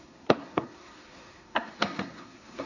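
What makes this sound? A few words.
ratchet wrench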